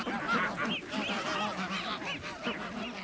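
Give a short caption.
A flock of domestic geese honking, with ducks quacking among them.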